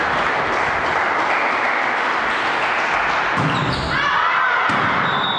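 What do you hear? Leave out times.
Loud, steady din in a sports hall during volleyball play.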